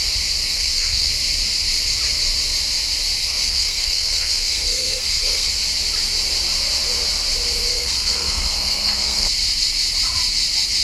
Sound effects > Natural elements and explosions
The recording was made in Italy, specifically in the countryside near Cariati marina, Calabria. Around midday in the middle of summer. In addition to the cicadas, sparse car traffic can be heard in the distance coming from State Road 106. Recorded with Sennheiser 416p and Zoom H4n.